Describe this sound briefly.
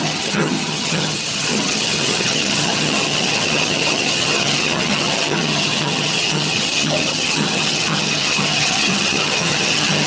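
GWR 4200-class 2-8-0 tank locomotive 4270 starting a train.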